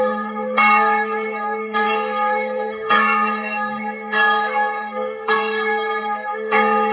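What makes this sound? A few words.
church bell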